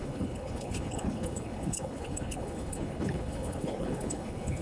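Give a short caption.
Loose metal engine parts clinking and rattling as valve-train pieces are pulled out of a Toyota engine's cylinder head by hand during a top-end teardown.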